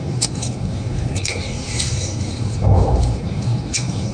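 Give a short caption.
Scissors snipping through mint stems: irregular sharp clicks as the blades close, with birds chirping in runs of quick high notes.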